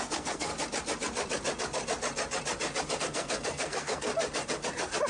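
Motor-driven chaff cutter (toka) running, its flywheel blades chopping fodder in a rapid, even clatter of about seven beats a second.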